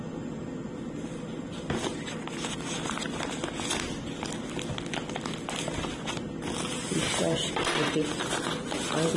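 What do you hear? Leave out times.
Brown kraft-paper parcel wrapping and clear packing tape picked at and torn open by hand.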